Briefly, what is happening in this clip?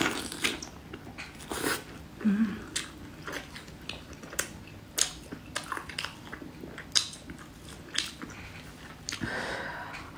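Close-up eating sounds: a person biting and chewing fried meat and noodles from a pot of malatang, with wet chewing and many small sharp mouth clicks.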